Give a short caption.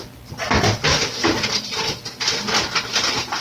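Someone rummaging through a dresser, moving objects about.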